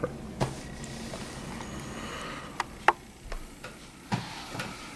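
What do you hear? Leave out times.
Keys tapped on a Dell Inspiron 1200 laptop keyboard as a password is typed: quick, irregular clicks.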